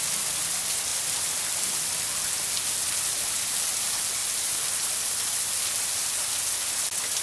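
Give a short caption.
Water spraying down from overhead sprinkler pipes onto a pen of buffaloes and splashing on their backs and the floor.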